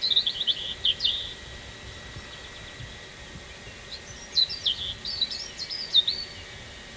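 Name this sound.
songbird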